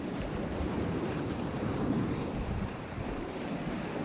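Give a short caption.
Whitewater rapids rushing loudly and steadily around a kayak, heard from inside the rapid.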